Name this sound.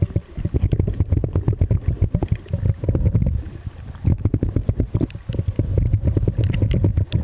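underwater camera noise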